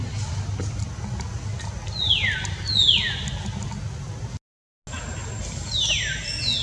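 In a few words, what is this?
animal call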